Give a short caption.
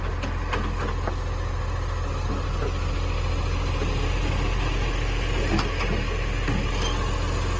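Side-loader garbage truck's diesel engine running steadily while its hydraulic arm grabs, lifts and empties wheelie bins, with scattered sharp knocks and clunks from the bins and arm.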